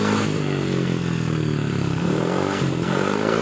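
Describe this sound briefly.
Yamaha NMAX scooter's single-cylinder four-stroke engine revved up and back down several times, breathing through its stock muffler that has been gutted and refitted with a wider 38 mm pipe and a new baffle filter. The note is deep and not too noisy.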